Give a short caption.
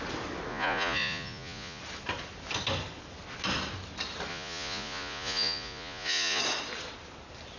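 Ratchet wrench clicking in short, irregular runs of strokes as it works the square-drive filler plug on a rear axle differential.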